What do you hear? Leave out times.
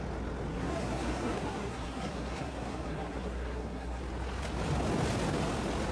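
Wind blowing on the microphone over the wash of the sea, with a low steady rumble underneath.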